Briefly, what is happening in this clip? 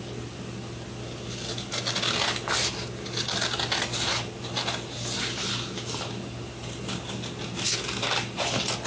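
Scissors snipping around a printed design on a sheet of heat transfer paper, many short irregular cuts with the paper rustling as it is turned. A steady low hum runs underneath.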